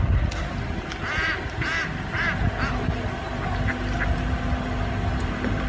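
Ducks quacking, a quick run of four or five quacks about a half to two and a half seconds in. A low, steady hum comes in about halfway through and carries on.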